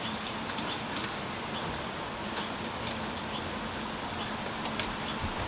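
Steady hiss of heavy rain with a small bird giving short, high, upward chirps again and again, plus a few faint ticks.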